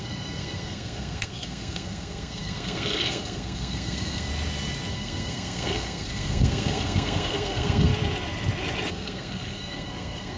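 HB Toys R1013 RC rock crawler's electric drivetrain whining as it creeps up a concrete block step, rising in short spells. There is a sharp click about a second in and a couple of dull knocks in the second half as it works against the blocks.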